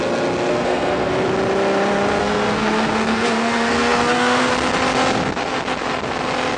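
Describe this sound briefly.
Racing car engine heard from inside the open cockpit under load. Its pitch climbs steadily as the car accelerates, holds high and steady down the straight.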